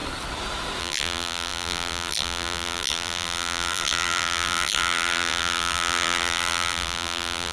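Pressure flaking a stone arrowhead: five sharp clicks, irregularly spaced about a second apart, as small flakes pop off the edge under a pointed pressure flaker.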